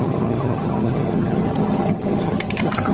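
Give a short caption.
Sanken twin-tub washing machine's wash motor turning the pulsator in the empty tub through its freshly fitted gearbox, a loud steady hum.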